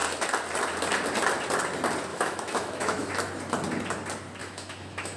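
Audience applauding: a round of hand-clapping that thins out and dies away about four and a half seconds in.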